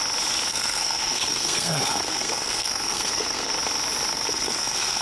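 Steady high-pitched chorus of night insects, with faint scattered ticks and rustles close by.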